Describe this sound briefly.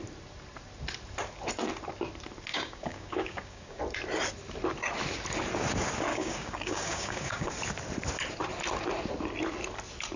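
Close-miked eating sounds: chewing of goat meat in a thick soup, with many wet mouth clicks and lip smacks.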